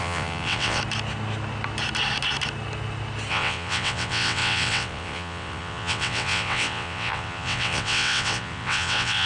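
Rustling and scraping handling noise from a handheld camera being carried and turned, in short irregular clusters, over a low steady hum.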